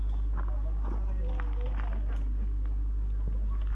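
Low voices of people nearby and a few footsteps on a rocky path, over a steady low rumble.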